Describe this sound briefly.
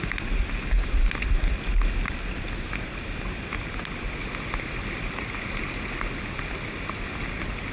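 Fast river riffle rushing and splashing over rocks around a wading angler, a steady hiss of flowing water, with scattered low thumps and short clicks against the camera.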